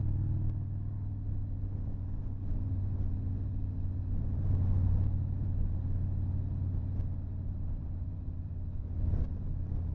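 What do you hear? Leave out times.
Harley-Davidson V-twin engine running under the rider as the motorcycle rides along.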